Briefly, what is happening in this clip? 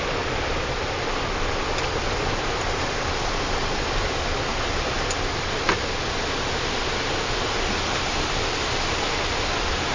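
Steady rushing noise with a rumbling, fluttering low end, with a few faint short clicks.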